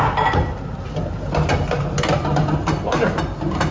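Metal spoon scraping and clicking against a frying pan as penne is stirred through a thick cream sauce. A quick cluster of knocks comes first, then repeated strokes about three a second.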